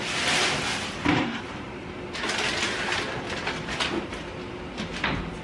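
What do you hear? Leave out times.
Groceries being put away by hand.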